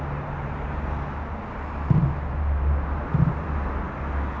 Machelen, Belgium - Vilvoorde viaduct
Below the Vilvoorde viaduct. Sound of the traffic. It's not the most beautiful place of brussels, its quite aggressive and hideous.